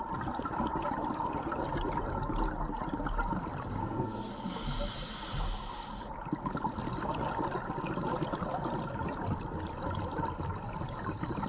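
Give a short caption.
Scuba diver breathing through a regulator underwater.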